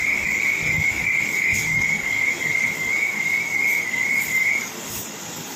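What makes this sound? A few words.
cricket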